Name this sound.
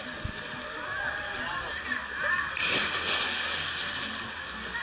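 water splash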